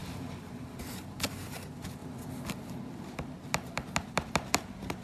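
Sharp clicks and ticks from hand reweaving a rug: fingers and a needle working through taut bare warp threads. A couple of single clicks come first, then a quick run of about nine in the last two seconds.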